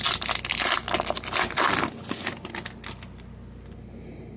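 Foil wrapper of an Upper Deck hockey card pack being torn open and crinkled: a dense run of crackles for about two seconds that then thins out and stops.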